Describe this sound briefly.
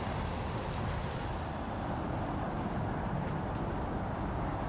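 Articulated lorries' diesel engines running as they drive slowly across a truck-stop yard, under a steady hiss of road noise.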